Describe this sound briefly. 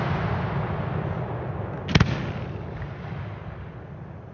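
A fireworks display.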